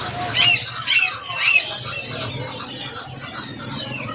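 Caged birds calling: a few short squawks and chirps in the first two seconds, two sharp high notes around three seconds in, and a falling call near the end, over a steady low hum.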